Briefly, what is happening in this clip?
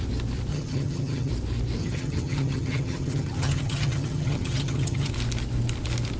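Forearm and hands sliding and pressing over oiled skin during deep-tissue massage of the upper back, giving a scattered run of faint crackles and crinkles over a steady low hum.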